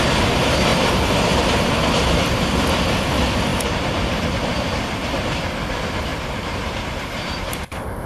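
Double-stack container freight train's wagons rolling on the rails, fading as the last wagons and the brake van move away, with a sudden break near the end.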